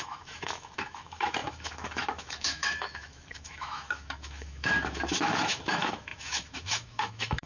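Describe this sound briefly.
Metal tools and small metal parts clinking and clanking irregularly as they are handled during hand work on a motorbike frame.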